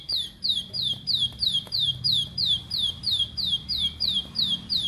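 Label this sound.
prinia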